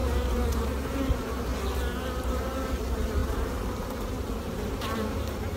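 Steady buzzing hum of a mass of honey bees crawling and flying over a comb frame lifted out of the hive.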